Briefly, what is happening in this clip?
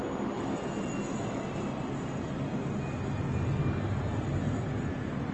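Jet airliner turbofan engines running on the airfield, a steady rush of noise with a faint high whine that rises and falls in pitch.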